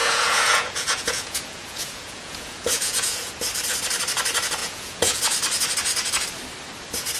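Black felt-tip marker scratching across paper in quick shading strokes, in three spells with short pauses, with a sharp tick now and then as the tip touches down.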